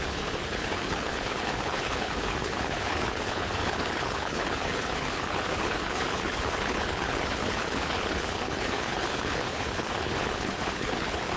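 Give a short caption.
Heavy tropical rain pouring onto a flooded street, a steady dense hiss.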